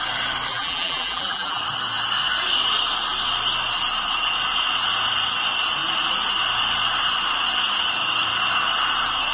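Dental drill whining steadily as it cuts decay out of a tooth, over the hiss of a suction tube in the mouth.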